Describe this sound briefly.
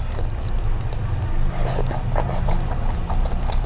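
Close-miked chewing and wet mouth clicks of a person eating rice mixed with prawn curry, with fingers squishing and mixing the rice on a paper plate. There are many small clicks throughout.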